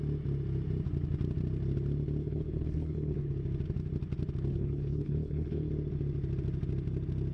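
Mazda NB Miata four-cylinder engine idling steadily through an M2 Motorsport exhaust with a lopey, big-cam idle, its adjustable cam gears set for a lot of valve overlap.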